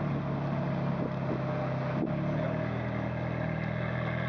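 Ferrari F430 Spider's V8 engine running at low revs as the car creeps past, a steady, even note that rises a little just after the start. A single sharp click about two seconds in.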